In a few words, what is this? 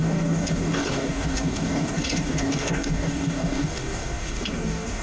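hand tools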